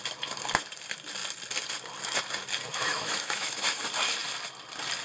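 Plastic wrapping crinkling as it is pulled off a rolled diamond painting canvas, with one sharp tap a little under a second in.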